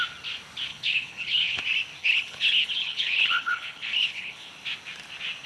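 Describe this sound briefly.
Many small birds chirping and twittering at once.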